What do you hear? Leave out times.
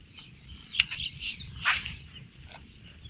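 Wild birds chirping.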